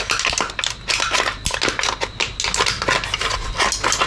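Crushed aluminium drink can crackling and popping as a metal bar pushed around inside it forces the dents back out: a rapid, uneven run of sharp clicks.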